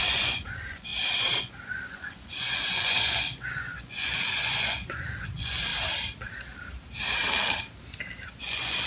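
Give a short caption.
Repeated puffs of breath blown hard through a drinking straw onto wet acrylic paint, each a breathy hiss through the straw, about seventeen blows with short pauses between.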